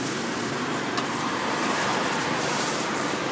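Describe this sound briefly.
Street traffic running past.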